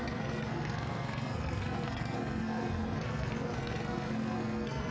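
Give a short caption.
Banana stem and frond chopper driven by a small petrol engine, running steadily while it shreds banana fronds into fine green chaff.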